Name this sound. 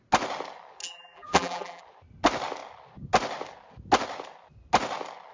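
pistol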